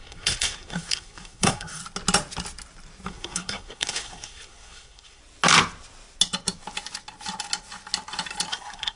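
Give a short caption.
Irregular metallic clinks, knocks and scraping as the finned metal housing of a water pump's electric motor is handled and worked apart.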